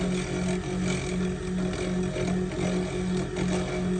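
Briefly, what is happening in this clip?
Turncrafter lathe motor running steadily.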